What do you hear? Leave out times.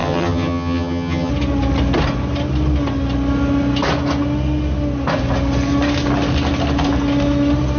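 JCB digger's diesel engine running with a steady hum under load, while its bucket works a concrete-block wall.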